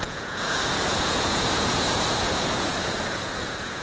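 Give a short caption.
Model rocket's black-powder motors and rushing air heard from a camera taped to the rocket's side: a loud, steady roar.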